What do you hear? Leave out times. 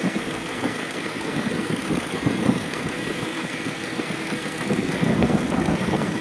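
BMW M62B44TU 4.4-litre V8 idling with its new timing chain tensioner fitted; a knocking sound from the left side of the engine is the only noise left.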